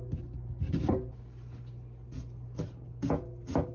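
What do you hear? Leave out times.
Chef's knife cutting through a white onion onto a cutting board.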